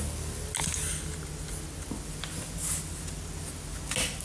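A few sharp taps and clicks of hands handling paper and art supplies on a tabletop: a loud tap about half a second in, another a little before the end, and faint ticks between, over a low steady hum.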